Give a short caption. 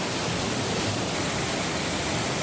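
Floodwater of a swollen river rushing and churning.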